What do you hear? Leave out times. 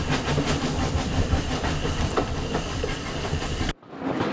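A steam-hauled train's coaches running along the track, heard from a carriage window: a steady rumble and rush with the rhythmic clickety-clack of the wheels over the rail joints.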